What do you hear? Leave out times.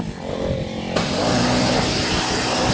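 Pressure washer running, a steady motor hum under the hiss of its water jet blasting the floor of an M1101 trailer tub.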